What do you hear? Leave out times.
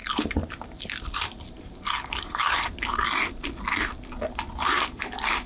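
Close-miked biting and chewing of crunchy chocolate snacks, a chocolate bar among them: many sharp, crisp crunches in quick clusters with softer chewing between.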